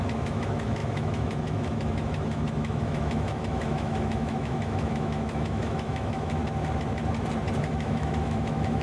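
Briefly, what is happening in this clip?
Cab running noise of an FS E.656 electric locomotive under way.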